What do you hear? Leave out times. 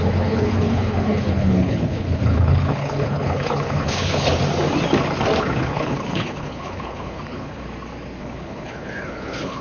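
Ikarus 412 city bus heard from inside: the diesel engine and driveline run steadily with a whine.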